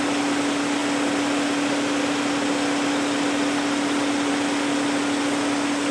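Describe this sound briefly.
Steady mechanical hum from a parked vehicle: one held low-mid tone over an even hiss, unchanging throughout.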